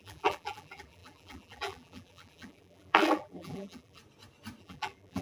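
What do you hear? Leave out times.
Kitchen knife mincing garlic on a wooden cutting board: light, irregular taps of the blade on the wood.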